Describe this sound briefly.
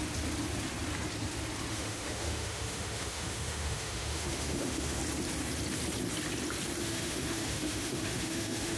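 Steady rain falling on a wet, puddled walkway, drops splashing into standing water with a few faint ticks.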